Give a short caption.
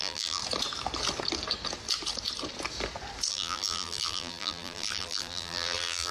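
Close-miked eating of small abalone in chili-oil sauce: wet mouth clicks, lip smacks and chewing as the meat is bitten and sucked off the shells.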